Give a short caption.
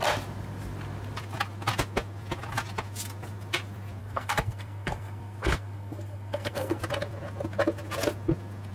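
Gloved hands handling Blu-ray discs, a plastic disc tray and a cardboard box: scattered clicks, taps and light rustles, over a steady low hum.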